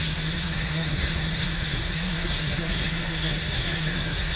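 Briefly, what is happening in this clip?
Quad bike (ATV) engine running under way, heard from the rider's seat.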